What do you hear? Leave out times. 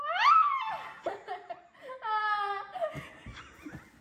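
Girls laughing.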